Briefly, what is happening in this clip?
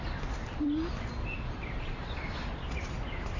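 Outdoor ambience.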